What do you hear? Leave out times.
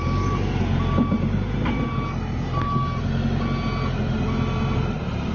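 Case backhoe loader's diesel engine running.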